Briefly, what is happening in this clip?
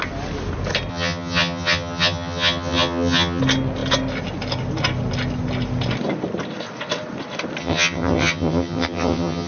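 Lug bolts being unscrewed from an alloy wheel by hand and with the stock lug wrench: many small metallic clicks and rattles throughout.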